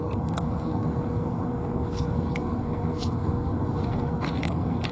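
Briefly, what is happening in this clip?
Two cats crunching dry kibble: irregular crisp crunches and clicks over a steady low background hum.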